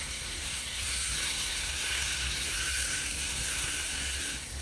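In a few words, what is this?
RC car motor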